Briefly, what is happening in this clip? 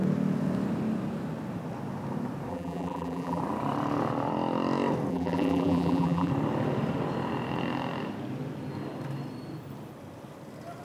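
Street traffic: small motorcycle-type engines and cars passing, their running sound rising and fading in swells.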